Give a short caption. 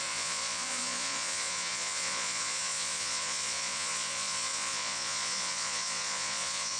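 Oxtails with chopped peppers and onions sizzling steadily in a hot pot as they sear.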